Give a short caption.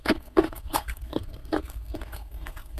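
Close-miked chewing and crunching as raw young jengkol beans and rice with sambal are eaten by hand.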